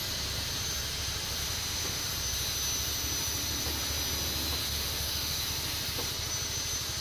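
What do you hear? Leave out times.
Steady mechanical running noise: a loud low hum with a thin, constant high whine over it, unbroken throughout.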